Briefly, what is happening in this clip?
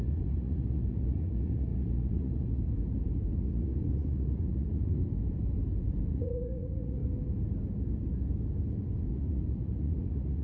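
Steady low roar of an Airbus A320's CFM56 turbofan engines and rushing air, heard inside the cabin during the approach descent.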